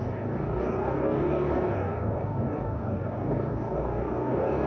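Yamaha Aerox V2 scooter's single-cylinder engine running steadily while riding, with road noise underneath and a small change in engine pitch about two seconds in.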